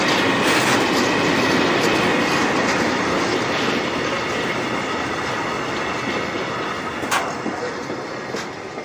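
Freight train of open-top coal wagons rolling past on the next track, wheels clattering over the rail joints with scattered clacks and one sharp strike near the end. The sound grows fainter over the last few seconds as the tail of the train passes and draws away.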